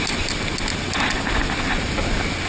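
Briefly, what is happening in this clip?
Kayak paddle strokes.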